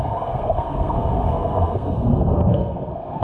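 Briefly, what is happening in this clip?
Underwater recording: a low, uneven rush of water moving against the camera, with a steady whine from a boat's engine carried through the water and a couple of sharp knocks.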